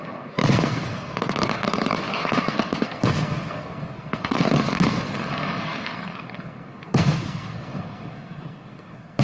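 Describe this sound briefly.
Consumer fireworks going off.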